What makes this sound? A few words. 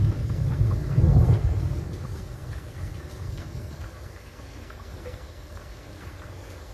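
thunderstorm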